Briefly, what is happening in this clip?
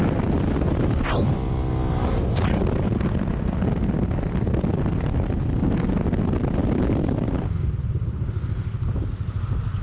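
Yamaha scooter's engine running under way at road speed, with heavy wind buffeting on the microphone.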